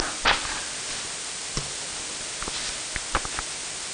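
Computer mouse clicking, paging through slides: three sharp clicks in the first half second, the loudest about half a second in, then a scatter of fainter clicks from about two to three and a half seconds in, over a faint steady hiss.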